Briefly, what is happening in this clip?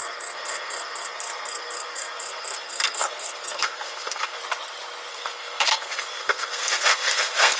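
Kitchen cooking sounds: chopsticks and utensils clicking and clinking against metal bento boxes and pans, over a soft steady hiss.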